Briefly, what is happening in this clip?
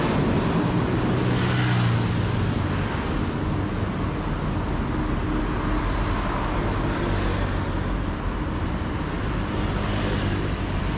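Busy city road traffic: a steady stream of vehicles passing one after another, engine hum and tyre noise rising and falling with each pass.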